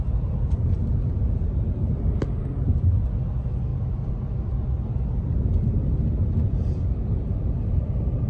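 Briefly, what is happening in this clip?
Steady low rumble of a car driving, heard from inside the cabin: engine and tyre noise, with a few brief hisses and clicks.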